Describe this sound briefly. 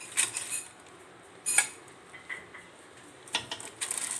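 Chicken pieces being set down one at a time in a metal pan lined with butter paper: several knocks and clinks against the pan, with the paper crinkling.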